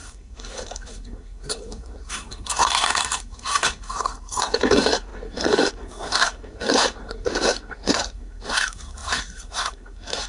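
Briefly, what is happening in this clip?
Close-miked biting and chewing of chunks of compressed charcoal.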